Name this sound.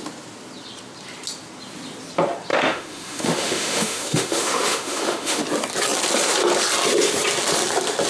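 plastic bag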